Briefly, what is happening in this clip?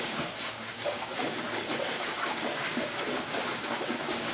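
A pit bull splashing and pawing at the water in a plastic kiddie pool: a steady rush of sloshing, splattering water that breaks off briefly a few times.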